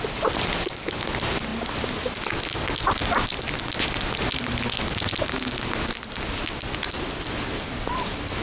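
Three-week-old Yorkshire terrier puppy mouthing and licking a finger: a run of quick wet clicks and smacks, thickest in the middle, with a few tiny squeaks.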